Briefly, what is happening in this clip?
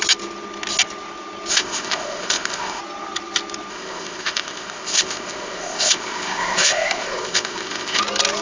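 Sharp metallic clicks and clinks of steel door hinges and screws being handled, with a few short bursts of a cordless Ryobi driver driving hinge screws into OSB. A steady hum sits underneath.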